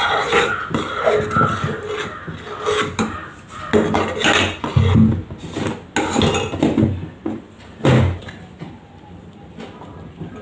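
Steel ladle scraping and clinking against a stainless steel saucepan as a thick milk payasam is stirred, in irregular strokes. It knocks once about eight seconds in and then stops, leaving the ladle in the pot.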